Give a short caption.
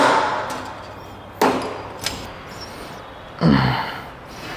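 Reps on a leg extension machine: sharp knocks from the machine and its weight stack, mixed with hard, forceful exhales as the lifter strains.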